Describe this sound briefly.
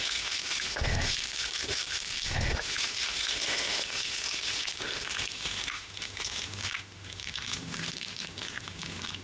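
Homemade slime squeezed, scrunched and stretched in hands: a dense run of small wet pops and crackles.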